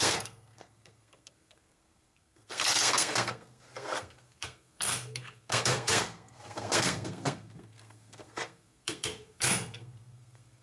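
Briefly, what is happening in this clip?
Hand tools working screws into a Harley transmission case: a string of sharp metallic knocks and clacks at irregular intervals, some with a brief high ring.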